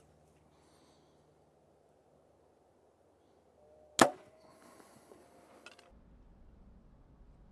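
A Hoyt VTM 34 compound bow shot: one sharp, loud crack of the string as the arrow is released about three and a half seconds in, followed by a short hiss and faint ringing. A smaller tick comes about a second and a half later.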